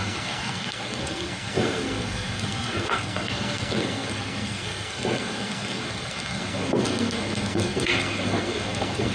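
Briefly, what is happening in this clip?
Gram-flour (besan) fritters deep-frying in hot oil: a steady sizzle with scattered pops and sharp clicks.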